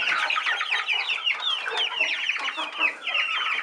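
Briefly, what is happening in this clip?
A flock of young chickens calling continuously: many short, high peeps and chirps overlapping into a steady chatter.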